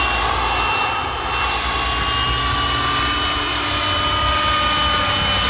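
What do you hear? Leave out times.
Turbine-powered Whiplash 700 RC helicopter in flight.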